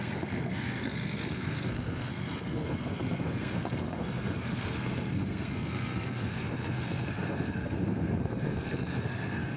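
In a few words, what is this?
combine harvester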